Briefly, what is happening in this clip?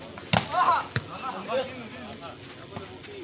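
Volleyball rally: the ball is struck by players' hands and forearms several times, each hit a single sharp smack, over a steady hubbub of spectators' voices.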